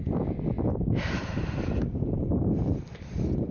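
Wind buffeting the camera microphone as a steady low rumble. A louder hiss comes about a third of the way in and lasts under a second.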